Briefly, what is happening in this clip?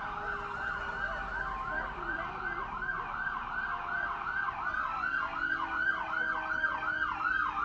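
Emergency-vehicle sirens sounding together: a rapid yelp with slower wails over it, growing steadily louder.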